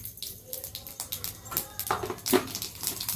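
Irregular sharp pops and crackles from hot oil in a small steel tempering pan on a gas burner, spluttering as ingredients go in.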